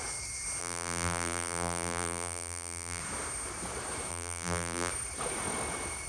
Koh Tong, Thailand - drone log 02/03/2013
cicadas, sea, distand boat
(zoom h2, binaural)
March 2013